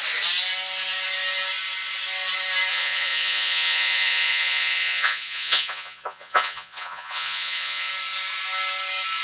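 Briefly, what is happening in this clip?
Corded jigsaw cutting a wooden skirting board, its motor buzzing in several long runs with short pauses between them as the cut is stopped and restarted.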